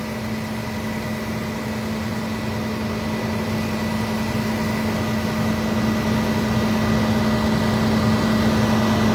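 A motor running steadily with a low, even hum, slowly growing louder.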